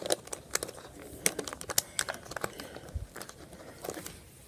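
Irregular faint clicks and scrapes of plastic Lego pieces being handled and pressed together, as a white plate is pushed down onto a black train-car chassis.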